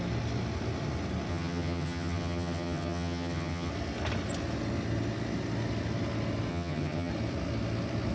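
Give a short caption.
Car's engine and road noise heard inside the cabin while driving slowly, a steady low hum.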